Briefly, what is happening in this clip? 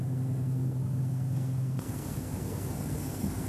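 Ferry engine running with a steady low hum under the rush of wind and water on deck.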